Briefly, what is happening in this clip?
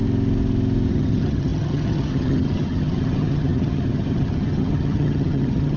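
2000 Harley-Davidson Road King's Twin Cam 88 V-twin engine running under way on the road. Its pitch rises under throttle and drops back several times, over a steady rush of wind noise.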